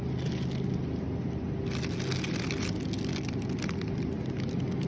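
Steady low hum of a refrigerated display case, with irregular crackly rustling from about two seconds in.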